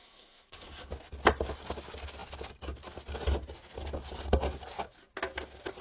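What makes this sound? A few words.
power tool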